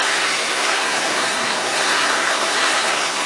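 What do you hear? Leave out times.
Several quick squirts of a trigger spray bottle.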